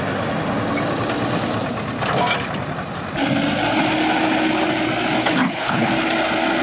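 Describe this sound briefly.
JCB 3DX backhoe loader's diesel engine running steadily under work.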